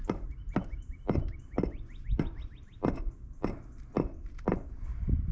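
Rubber mallet striking concrete pavers in a steady run of dull knocks, about two a second. The pavers are being tapped down to seat them level in the sand bed.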